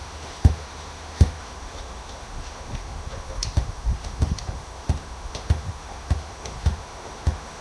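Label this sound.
ball bounce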